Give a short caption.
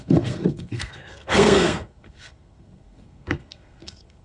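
Small knocks and short scratchy rubbing on paper as an eraser and fine brush are handled over a watercolour card.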